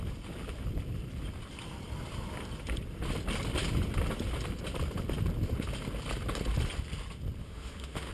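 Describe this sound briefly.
Mountain bike descending a rough dirt trail: wind buffeting the microphone as a low, steady rumble, with frequent rattles and knocks from the bike going over roots and rocks.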